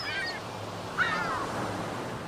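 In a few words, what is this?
waves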